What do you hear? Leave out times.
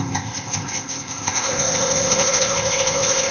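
Richpeace two-head, six-knife perforation sewing machine running.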